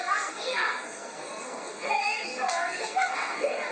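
Choral speaking: a large group of school students reciting a text together in unison, their voices moving through the phrases as one.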